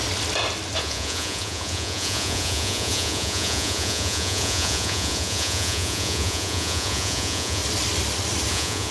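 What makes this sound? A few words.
frying food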